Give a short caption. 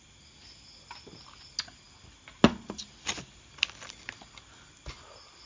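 A drink can handled on a tabletop.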